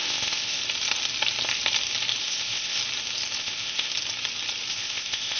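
Cubed potatoes sizzling steadily in hot bacon grease in a cast iron skillet, a high even hiss with faint scattered pops.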